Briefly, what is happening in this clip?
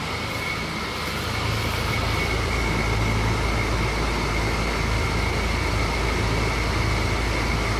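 Trane air-conditioner condensing unit running.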